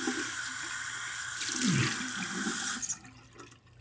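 Bathroom sink tap running steadily into the basin while water is splashed onto a face. The flow cuts off abruptly about three seconds in as the tap is shut.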